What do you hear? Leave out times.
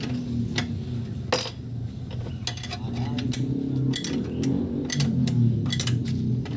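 Irregular light metallic clinks and taps of tools and metal parts being handled at the base of a small boat engine during its alignment, over a low background hum.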